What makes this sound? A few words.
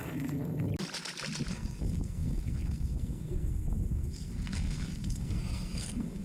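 cast net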